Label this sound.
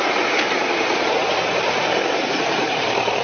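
tractor engine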